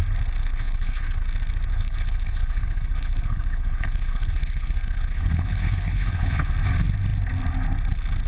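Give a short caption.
ATV engine.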